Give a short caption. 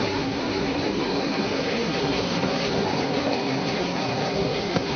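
Small electric motor of a homemade model tractor running with a steady whine.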